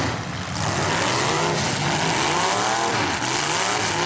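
Demolition derby car engines revving up and down, several at once, loud and continuous.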